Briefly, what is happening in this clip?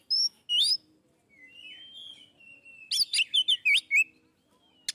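An Oriental magpie-robin (kacer) singing loudly: bursts of rapid whistled notes and trills, with sharp falling notes and short pauses between phrases.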